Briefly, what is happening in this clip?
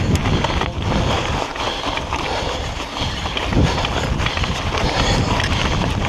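Mountain bike rolling over loose gravel and rock, picked up by a camera on the rider: tyres crunching and the bike rattling, with scattered clicks and knocks over a rush of wind on the microphone.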